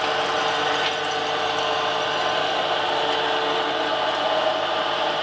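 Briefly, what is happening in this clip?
Home-built flat-die pellet mill with a 160 die running steadily: a 4 kW, 1500 rpm electric motor driving it through a Zhiguli car gear reducer, with a steady whine of several tones as feed mix is pressed into 4 mm pellets. A few faint ticks come through the run.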